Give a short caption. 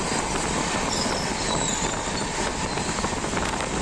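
Passenger express train running along the track, heard from on board: a steady loud rumble of wheels on rail, with faint ticks from the rail joints.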